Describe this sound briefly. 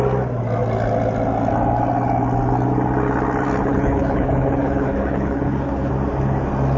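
Engine of a small fishing boat running steadily as it motors past through the harbour, a low continuous drone.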